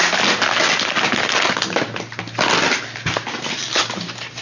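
Foil blind bag crinkling and crackling as hands open it, loudest in the first two seconds and tapering off.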